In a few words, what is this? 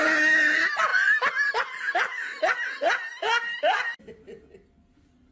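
laughter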